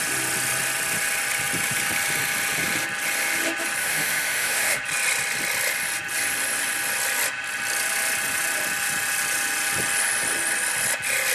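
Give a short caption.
Wood lathe spinning a large wooden disc blank while a gouge cuts it: a loud, steady cutting hiss over a high motor whine, with scattered short knocks from the tool on the blank.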